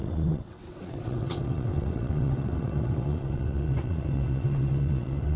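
PC case fans (the case's bundled CiT Infinity Turbo Ring fans) running at 50% speed, picked up with the microphone held close: a steady low hum with a faint high whine, very quiet.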